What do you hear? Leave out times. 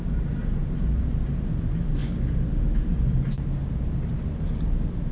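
Steady low rumbling background noise, with a few light, short clicks.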